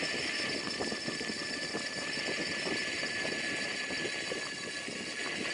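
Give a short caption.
Wind and road rumble while riding a two-wheeler along a paved road, with constant small rattles and a faint steady high whine.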